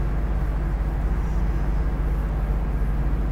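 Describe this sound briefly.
Steady low rumble and hum of background noise.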